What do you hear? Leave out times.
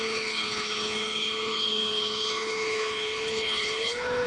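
Cordless 21V brushless electric planer running at full speed with a steady high whine as it takes a deep cut in oak.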